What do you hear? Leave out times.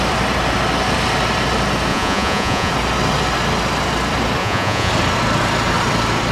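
A heavy vehicle engine running steadily amid traffic noise.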